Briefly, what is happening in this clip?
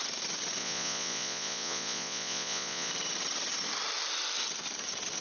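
Corded electric demolition hammer chiselling into a concrete floor, running in long loud stretches with a few brief pauses.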